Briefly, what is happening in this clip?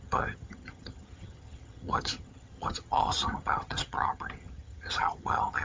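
A man whispering continuously, in short phrases with brief pauses, very quietly.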